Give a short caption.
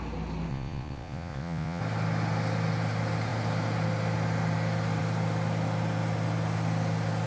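The engine of heavy machinery at a road-concreting site runs with a steady hum.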